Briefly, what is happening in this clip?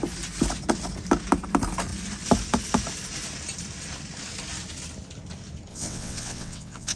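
Cardboard box being scratched and knocked as a cat scrabbles about inside it.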